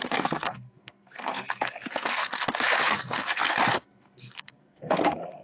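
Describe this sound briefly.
Trading-card box packaging being torn open and handled: plastic wrap crinkling and tearing, cardboard rustling and clicking in irregular bursts.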